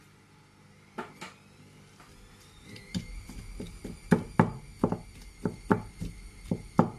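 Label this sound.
pestle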